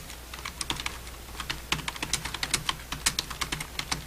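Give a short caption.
Typing on a computer keyboard: a quick, uneven run of faint keystroke clicks with short pauses between bursts of words.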